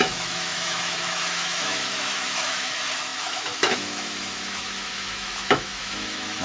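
Thinly sliced pork scraps sizzling as they fry in a nonstick frying pan, stirred with a black plastic spatula that knocks sharply against the pan four times.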